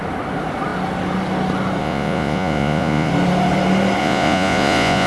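Approaching EF65 electric locomotive hauling a delivery of Seibu 40000 series cars: a steady hum made of several held tones that grows gradually louder.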